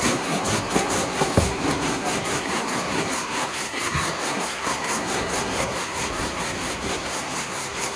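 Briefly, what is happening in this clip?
Steady rasping of a hand tool working into a wooden pole.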